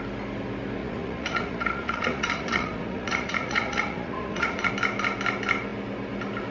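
Mytee Lite II 8070 carpet extractor running with its new Shurflo pump switched on, a steady hum throughout. About a second in come three bursts of rapid rattling, each a second or so long. The pump is not yet delivering water to the tool, which the owner suspects is a clogged line to the gun.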